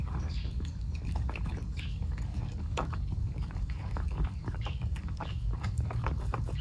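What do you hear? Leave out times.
Cats chewing and lapping wet food from bowls: a steady run of small, irregular wet clicks, over a faint low rumble.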